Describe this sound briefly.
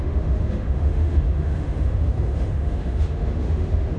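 Empty open-top stone hopper cars of a CSX freight train rolling past, a steady rumble of wheels on rail.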